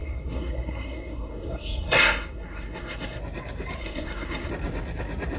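Dairy-free cheese being grated on a flat metal grater: a faint, rapid rasping through the second half. A little before that, one brief, sharp, loud sound stands out above everything else.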